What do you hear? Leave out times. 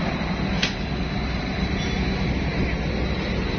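Steady low rumble and hum of ship's machinery with a wash of noise over it, plus a faint high whine and a few light clicks.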